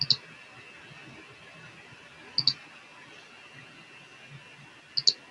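Three faint clicks over near silence, about two and a half seconds apart, each a quick pair of strokes.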